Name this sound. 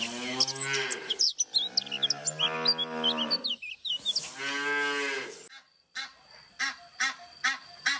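cow and chickens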